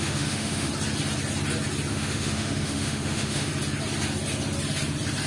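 A steady low mechanical hum, like a motor running, with an even hiss above it.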